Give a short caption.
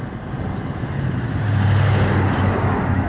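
A road vehicle passing by.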